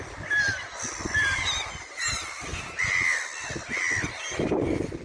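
A flock of gulls calling: many short, overlapping high calls, with a louder, lower burst of sound about four and a half seconds in.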